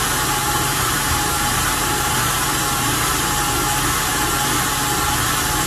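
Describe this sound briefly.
KitchenAid Artisan stand mixer running steadily at speed, its motor whirring as the wire whisk whips a foamy mixture in the stainless-steel bowl.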